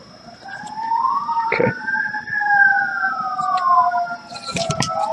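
Emergency vehicle siren wailing, two overlapping tones slowly rising and falling in pitch. A couple of sharp clicks are heard, one about one and a half seconds in and another about four and a half seconds in.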